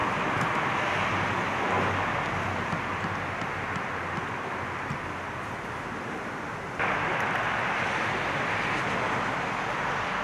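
Steady outdoor background noise, an even rushing hiss with no distinct events. It dips a little in the middle, then jumps back up abruptly about seven seconds in at a cut.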